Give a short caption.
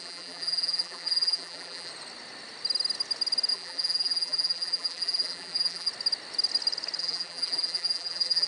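Crickets chirping: runs of short, shrill chirps over a fainter, very high, fast trill.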